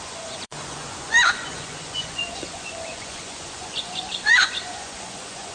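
Helmeted friarbird calling: two loud, short calls about three seconds apart, with a few softer short notes between them.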